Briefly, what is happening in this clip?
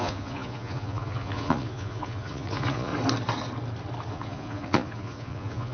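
A metal slotted spoon scraping and knocking against an aluminium pot as a thick paste of mashed chana dal is stirred and fried in ghee, with a low bubbling sizzle throughout. The knocks come irregularly, a dozen or so sharp clacks over a steady low hum.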